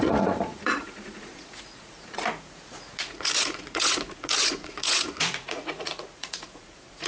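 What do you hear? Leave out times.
Hand tools working on the metal front-axle swivel housing of a Land Rover Series 1: metal clinks, knocks and scraping.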